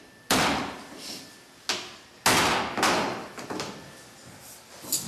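Hammer striking wood on a workbench: about five sharp, irregularly spaced blows, each ringing briefly in the room.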